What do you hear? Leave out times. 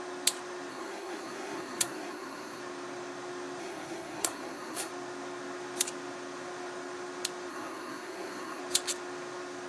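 Metal alligator clips on a DC boost converter's output tapped together again and again, shorting the output to test its short-circuit protection.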